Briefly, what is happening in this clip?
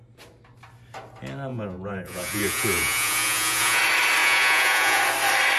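Narrow belt sander (belt file) grinding primer off a steel bracket to bare metal for plug welding.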